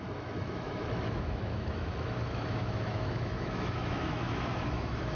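Steady low outdoor rumble of wind on the microphone mixed with industrial-plant machinery hum, with a faint steady tone running through it. It grows slightly louder and then cuts off suddenly just at the end.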